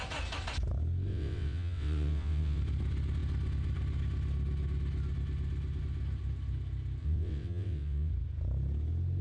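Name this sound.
car engine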